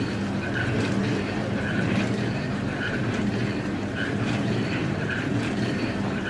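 Motor-driven stirrer of a gas-heated stainless-steel khoya-making pot running steadily, its arm turning through milk being reduced to khoya, with a steady hum and a short higher note repeating about once a second.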